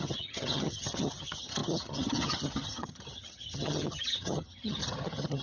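Handling noise as a wooden budgie nest box is opened and looked into: irregular knocks, clicks and rustles, with budgerigars chattering.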